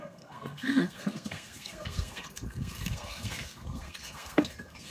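Liquid poured into a cup, with a single sharp knock near the end.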